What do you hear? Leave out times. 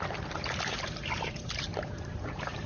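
Hands digging and scooping through wet paddy-field mud and shallow water, an irregular run of squelches, slops and small splashes.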